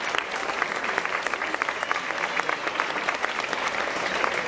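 Audience applauding, with dense, even clapping.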